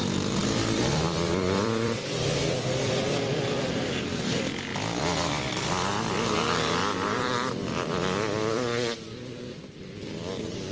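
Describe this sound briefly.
Several vintage twinshock motocross bikes racing past, their engines revving up and down through the gears with overlapping notes.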